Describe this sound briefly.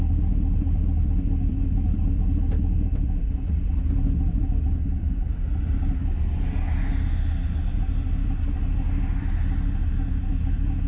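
Turbocharged Sierra pickup's engine and exhaust running with a steady low rumble while cruising gently.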